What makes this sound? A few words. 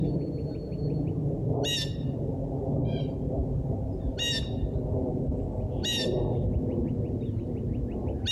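bird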